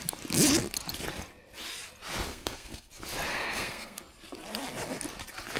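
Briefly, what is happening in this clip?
Irregular rustling and scraping of clothing and fishing tackle being handled.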